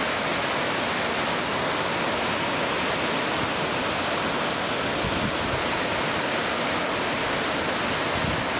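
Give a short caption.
The Carbon River, a glacier-fed river running high, raging through whitewater over boulders: a loud, steady rush of water.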